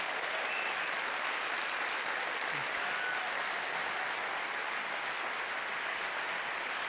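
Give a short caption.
A large auditorium audience applauding at length.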